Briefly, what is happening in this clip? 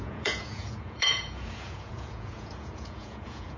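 A spatula knocking and scraping against a glass mixing bowl and a metal baking pan while oat batter is scraped out.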